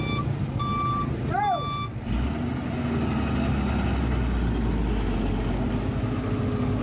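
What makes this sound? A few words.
truck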